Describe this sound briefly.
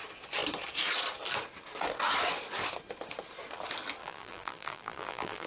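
Packaging being opened by hand.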